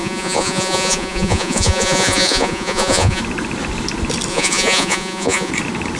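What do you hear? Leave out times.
A cardboard box being opened by hand: packing tape slit and torn, the flaps worked open and the packed tripod slid out, giving irregular sharp clicks, scrapes and crinkles of cardboard and packaging.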